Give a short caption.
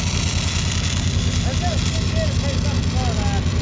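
Stick-welding arc crackling and hissing steadily as an electrode burns along a pipe root pass, over the steady drone of an engine-driven welding machine.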